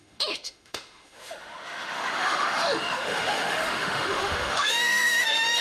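Audience laughter swelling and holding after a few short sharp bursts in the first second. About five seconds in, a high, wavering held note begins over it.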